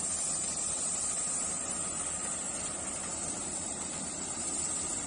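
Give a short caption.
Combine harvester running steadily under load as it threshes heaped soybean plants, its engine hum mixed with the churning of the threshing works and a steady high whine.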